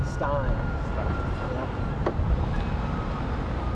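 Vehicle driving slowly on a dirt track, with a steady low rumble of engine and tyres and a brief voice about half a second in.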